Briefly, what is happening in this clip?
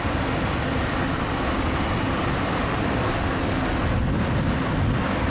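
Strong wind buffeting the microphone.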